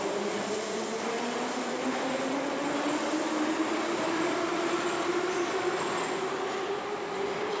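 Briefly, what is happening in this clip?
Moscow Metro train pulling out of a station: a steady hum while it stands.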